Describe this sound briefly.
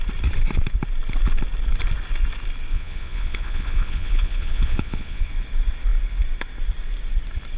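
Mountain bike descending a rough dirt singletrack: wind buffeting the action camera's microphone with a steady low rumble, and frequent clicks and rattles from the bike jolting over rocks and roots.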